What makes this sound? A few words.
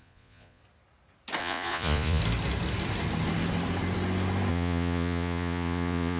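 car engine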